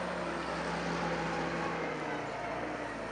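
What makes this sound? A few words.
tractor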